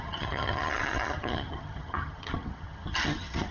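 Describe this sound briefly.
Metal clicks and rattles of an air hose's quick-connect coupler being fitted onto the brass fitting on top of a home-made oil-priming tank.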